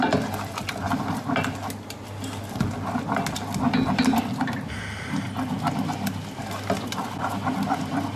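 Wooden spoon stirring a thick cheese and egg mixture fast in a stainless steel saucepan, with quick repeated scrapes and taps against the pan, over a steady low hum. The mixture is being cooked through after the egg went in.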